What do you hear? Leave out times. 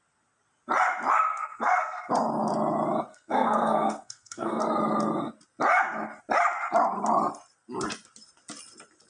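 Jack Russell terrier puppy starts with a low growl.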